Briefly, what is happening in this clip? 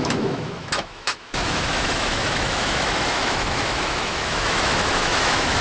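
Strong wind buffeting the microphone with rain falling: a loud, rushing noise with a heavy low rumble that shifts abruptly in level several times.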